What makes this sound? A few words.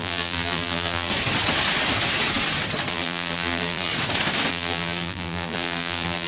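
breaking glass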